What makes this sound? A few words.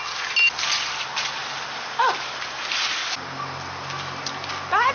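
plant vine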